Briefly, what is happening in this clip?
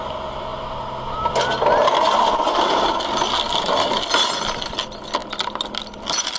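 Rusty steel tow chains clanking and rattling as they are handled on the rollback's metal deck, over the steady hum of the tow truck's engine running.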